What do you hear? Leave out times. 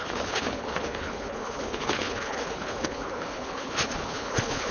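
A mass of honeybees buzzing in a steady, continuous hum, with a few sharp clicks and knocks scattered through it.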